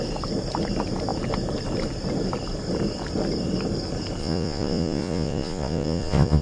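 Thick curry bubbling hard in a pan, a dense crackle of small pops, as chunks of taro and taro stem are tipped in and pushed about with a spoon. Crickets chirp steadily high above it, and a single thump comes near the end.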